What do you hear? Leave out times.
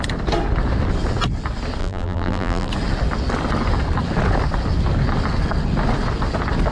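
Mountain bike ridden fast down a rough trail: a steady low rumble with a rapid, irregular clatter of tyres, chain and frame over rocks and roots.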